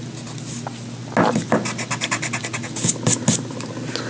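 Graphite pencil scratching on paper in a few short, separate strokes, as quick lines are drawn; the loudest stroke comes about one and a half seconds in, with a quick run of lighter scratches near the end.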